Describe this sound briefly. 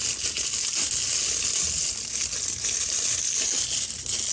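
Thin clear plastic packaging bag crinkling and rustling as it is handled and pulled open, with a few sharp crackles along the way.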